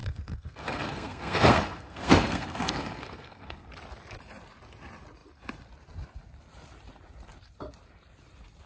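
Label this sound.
plastic sheeting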